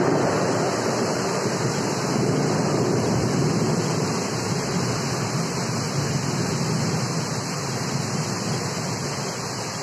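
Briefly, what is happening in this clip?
Heavy rain pouring steadily in a storm.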